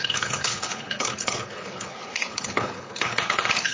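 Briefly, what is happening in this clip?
Marbles rolling and clattering along a wooden marble run: a dense, continuous stream of clicks and clacks with short ringing clinks mixed in.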